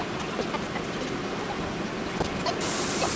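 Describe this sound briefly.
Steady rushing background noise, with a few sharp clicks and two brief rustles as plastic-wrapped groceries and a plastic cutting board are handled on a wooden counter.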